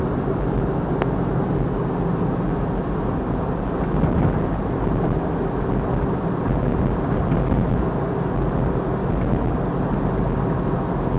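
Road noise inside a moving car: a steady low rumble of engine and tyres, with a few faint clicks. The sound drops out for about half a second near the end, then resumes a little quieter.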